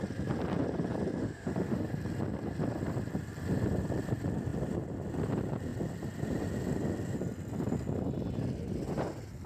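Running engine and road noise of a moving vehicle, heard from on board, with a faint steady whine through most of it.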